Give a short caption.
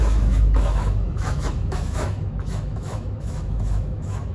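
Steel trowel spreading Marmorino lime plaster across a sample board, scraping and rubbing in repeated strokes.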